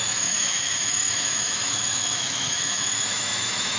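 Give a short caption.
Buildskill BBED1100 electric pistol-grip drill boring dry through a 6 mm mild steel plate, with no coolant.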